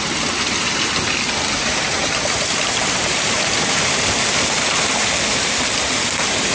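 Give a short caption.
Heavy rain and hail pelting down in a violent thunderstorm: a dense, steady hiss with scattered sharp ticks of hailstones striking.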